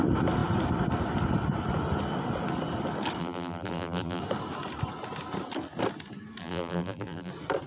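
Wind rushing over the microphone and rolling noise while an electric bicycle is ridden, dying away over the first few seconds as it slows. A few sharp knocks and clicks from the bike follow as it rolls off the road onto grass.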